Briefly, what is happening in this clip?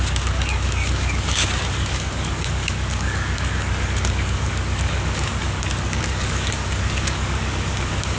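Thin split vine strips crackling and clicking against the basket's spokes as they are woven in and out by hand, with scattered sharp ticks over a steady low rumble.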